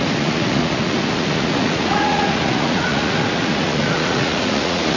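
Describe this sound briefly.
Steady rush of splashing fountain water, with faint voices in the background.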